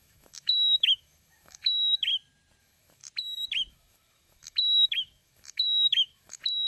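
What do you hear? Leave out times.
Caged tailorbird (Indonesian 'prenjak') calling loudly.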